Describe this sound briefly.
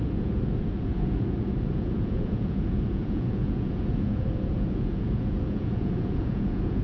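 Tunnel car wash spraying water over a car, heard from inside the cabin: a steady, dense rush and rumble of water on the windshield and body, with a faint steady hum underneath.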